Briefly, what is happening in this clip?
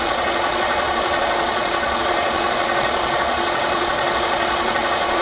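Metal lathe running steadily while the turning tool cuts a brass bar down in diameter: a continuous machine hum with several held tones over a cutting hiss.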